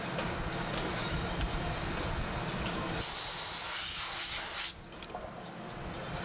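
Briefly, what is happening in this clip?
Steady rumbling machinery noise with a thin high whine.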